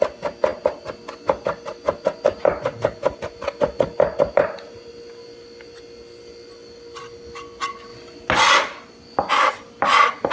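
A cleaver rapidly chopping garlic on a cutting board, about five quick knocks a second, stopping about four and a half seconds in. After a pause, the blade is scraped across the board several times near the end, gathering the minced garlic into a pile.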